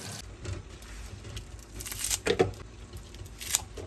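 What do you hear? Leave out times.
Spinach leaves being rinsed by hand in a bowl of water in a stainless-steel sink.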